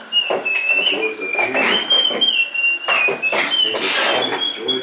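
A person whistling one long, high note that wavers up and down in small steps, with faint voices and a few brief rustles and clicks underneath.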